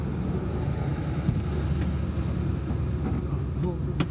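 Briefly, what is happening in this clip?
Semi-truck's diesel engine running steadily, a low even hum heard inside the cab.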